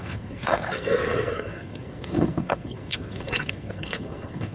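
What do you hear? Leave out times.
A person eating close to the microphone: chewing and mouth noises, with scattered sharp clicks and scrapes of a fork against the food and container.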